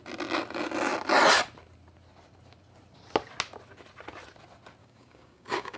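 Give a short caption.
Razor blade of a wooden strap cutter slicing a strip off thick vegetable-tanned leather, with the tool rubbing along the edge in uneven scraping strokes.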